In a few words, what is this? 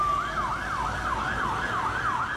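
ambulance siren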